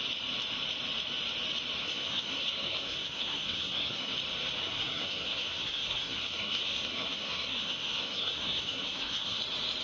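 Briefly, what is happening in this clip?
Paper bag making machines running on the factory floor, giving a steady, unchanging mechanical whir with a hissy edge.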